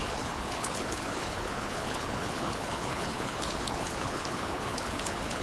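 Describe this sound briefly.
Steady rain falling on wet ground, an even hiss, with scattered sharper ticks of single drops landing close by.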